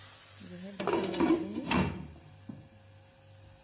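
Metal cookware clatter: a lid handled on a kadai, ending in one sharp clank about two seconds in. The masala in the pan is on a low flame.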